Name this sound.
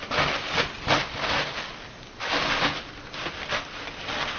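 paper rustling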